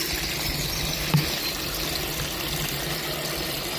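Spring water trickling and splashing steadily as it pours from a small spout into a stone well trough. One short knock about a second in.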